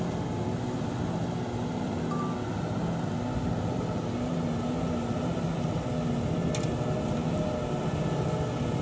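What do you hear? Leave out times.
Self-propelled feed mixer wagon's diesel engine running under load as its front milling cutter drum loads feed, the engine note wavering up and down.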